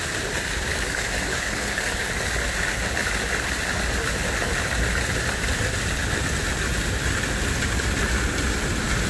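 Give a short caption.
Steady rushing of water flowing through a shallow, rocky garden stream.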